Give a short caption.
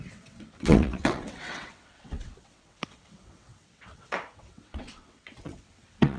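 Fireworks going off: a series of separate bangs.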